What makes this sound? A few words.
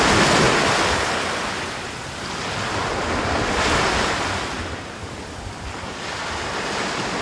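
ocean waves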